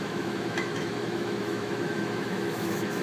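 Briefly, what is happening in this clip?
Steady hum and hiss of kitchen ventilation.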